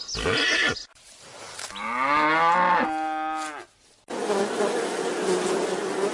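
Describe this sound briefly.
A horse whinnying, one call sliding down in pitch.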